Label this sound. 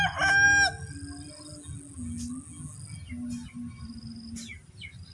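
rooster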